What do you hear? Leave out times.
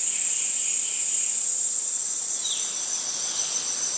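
Rainforest insect chorus.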